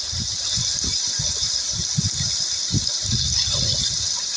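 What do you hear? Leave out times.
Shallow stream rushing steadily over a gravel bed, with occasional low thumps.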